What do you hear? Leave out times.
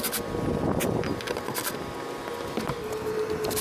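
Cordless drill driving wood screws through aluminium Z-bracket feet into an RV roof, in short bursts.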